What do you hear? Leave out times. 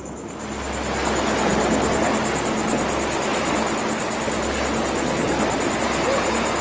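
Steady, high-pitched insect chorus with a fast, even pulse.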